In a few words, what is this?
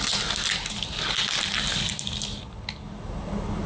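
parchment paper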